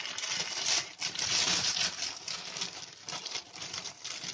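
Plastic packaging and a foil butter wrapper crinkling and rustling as they are handled, with two sharper crackles about one and nearly two seconds in.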